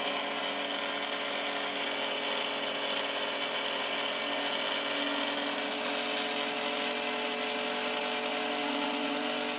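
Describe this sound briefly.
Indian mixer grinder (mixie) motor spinning up and running steadily, grinding dry-roasted coconut and spices in its stainless steel jar to a paste.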